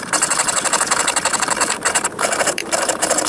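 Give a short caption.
Hand round file rasping across the cutters of a chainsaw chain in repeated strokes, sharpening teeth that have gone rounded.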